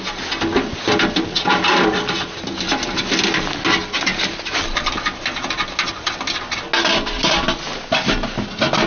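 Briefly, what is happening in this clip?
Sheet-metal panels of a folding tent wood stove being slotted together by hand: irregular clinking, scraping and rattling, with several sharp metal knocks.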